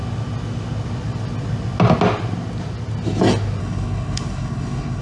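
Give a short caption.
Steel AR-15 bolt carrier group parts clicking and knocking as they are handled and set down on a wooden tabletop.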